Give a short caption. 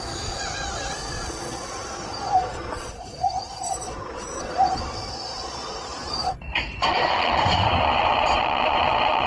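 RC tractor running.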